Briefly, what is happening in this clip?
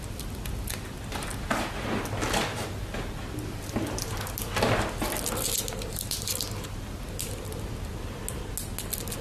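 Clear plastic wrapping crinkling and tearing as it is pulled off a wristwatch.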